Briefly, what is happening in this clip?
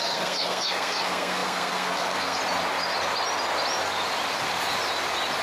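Riverside ambience.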